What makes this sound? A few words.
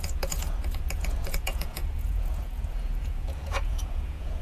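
clicks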